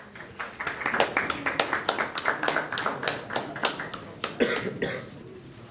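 Audience hand clapping, an uneven patter of sharp claps several a second that fades out about five seconds in, with one short cough-like burst near the end of the clapping.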